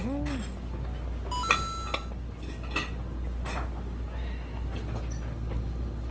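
Ceramic sushi plates clinking and chopsticks tapping, with one loud ringing clink about one and a half seconds in as a plate is set down on the stack, over a steady low hum.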